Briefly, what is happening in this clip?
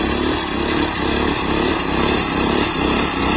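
Single-cylinder petrol engine of a 5.5 hp walk-behind rotary tiller running steadily under load as its tines churn the soil.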